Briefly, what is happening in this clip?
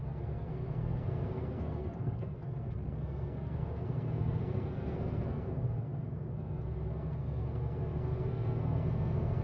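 A Kenworth W900L semi truck's diesel engine idling at a stop.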